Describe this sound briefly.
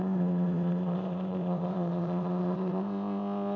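Suzuki GSX-R600 inline-four engine running under way at steady mid revs, its pitch slowly easing down and climbing back as the throttle changes through the bends.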